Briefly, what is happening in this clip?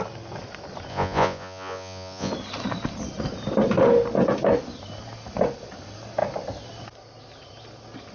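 Stones knocking and clacking irregularly as they are handled.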